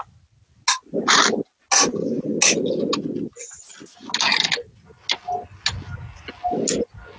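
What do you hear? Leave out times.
Irregular sharp clicks and taps, with a couple of short stretches of rustling noise.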